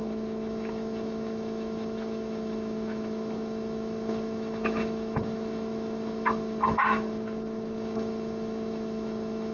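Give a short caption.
Steady electrical hum made of a few held tones, with occasional soft taps and one sharper knock.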